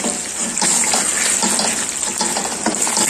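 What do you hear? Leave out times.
Liver curry sizzling in a stainless steel pot while a spatula stirs it, scraping the pot with many small clicks over a steady frying hiss.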